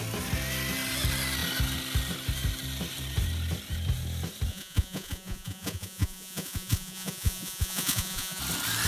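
Radio-controlled off-road model car driving over dry fallen leaves: its small electric motor and gears whine and clatter, rising in pitch as it speeds up near the end, over the crackle of leaves under its tyres.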